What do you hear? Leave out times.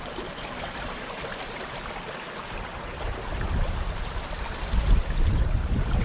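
Small moorland stream (a fell beck) trickling and babbling over stones.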